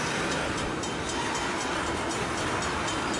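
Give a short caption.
Freight train of tank cars rolling past.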